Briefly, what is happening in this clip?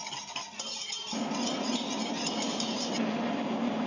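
Wire whisk stirring and scraping against a stainless steel pot while the contents sizzle, with shredded cheddar being whisked in.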